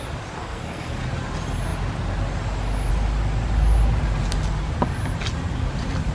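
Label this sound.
rumble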